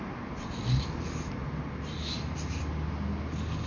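A hair comb drawn firmly back through the hair over the scalp, making about three faint scratchy strokes roughly a second apart, with a soft low bump about a second in.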